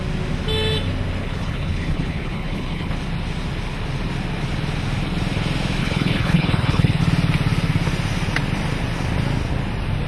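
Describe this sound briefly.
Road traffic driving through a flooded street: car and motorcycle engines running, with tyres swishing through standing water.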